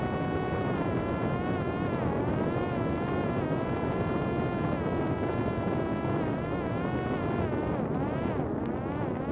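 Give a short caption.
Parrot Disco flying-wing drone's electric motor and pusher propeller whining.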